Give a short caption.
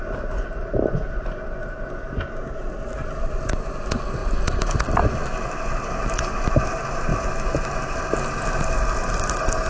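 Water noise around a swimmer's camera in the sea: a steady, muffled low rumble with scattered small clicks.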